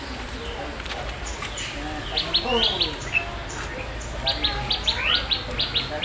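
Small birds chirping, quick runs of short high notes repeated several times, over a steady low background hum.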